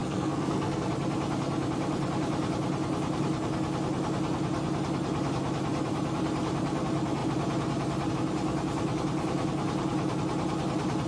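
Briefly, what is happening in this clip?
Boat engine running steadily at a constant pitch.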